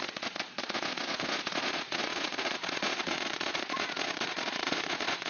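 Ground fountain firework spraying sparks with a dense, rapid crackle of many small pops that runs without a break.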